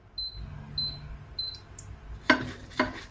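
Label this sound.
hob beep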